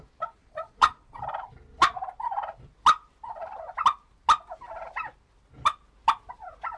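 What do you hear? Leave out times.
Three animal sounds in turn.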